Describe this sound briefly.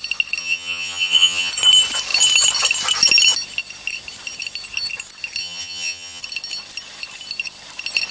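A small bell on a hunting dog's collar jingling on and off as the dog works through the scrub.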